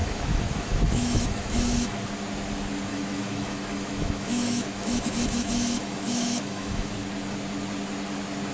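Electric hair clipper running with a steady buzz, its tone briefly changing and brightening about six times.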